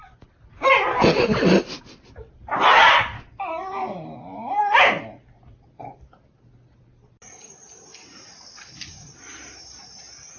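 Two Shiba Inus barking and yelping at each other, with whiny cries that rise and fall, for about six seconds. After a short pause a steady high insect buzz takes over.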